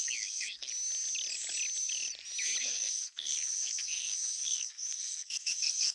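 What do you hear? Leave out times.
Recorded swiftlet calls, the kind played from a swiftlet house to lure edible-nest swiftlets: a dense chorus of high chirps and twittering.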